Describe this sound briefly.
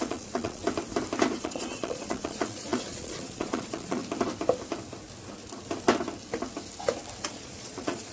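Ginger-garlic paste frying in oil in a kadai, sizzling, while a steel ladle stirs and scrapes it against the pan in many quick, irregular clicks and scrapes.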